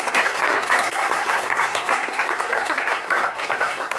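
Audience applauding: many hands clapping together at the end of a talk, starting to fade right at the end.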